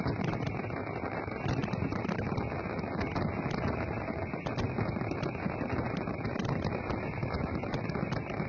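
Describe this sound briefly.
Fireworks display at full barrage: a continuous din of overlapping bangs with many sharp crackling pops throughout.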